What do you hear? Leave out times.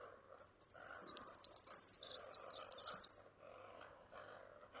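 Red-backed fairywren singing.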